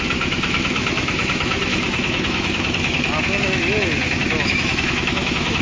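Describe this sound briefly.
Busy market-street traffic: motorcycle and auto-rickshaw engines running and idling close by, with people's voices over them.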